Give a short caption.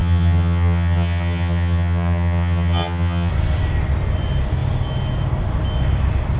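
Asphalt cold milling machine running with a steady low diesel rumble as it mills the old runway surface, its conveyor loading milled asphalt into a DAF CF dump truck.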